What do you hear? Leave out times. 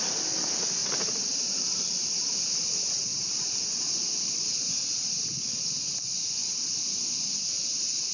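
Steady, high-pitched chorus of insects shrilling without a break.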